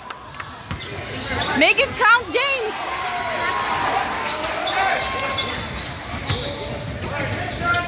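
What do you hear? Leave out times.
Basketballs bouncing on a hardwood gym floor in a large gym, mixed with people's voices and occasional shouts.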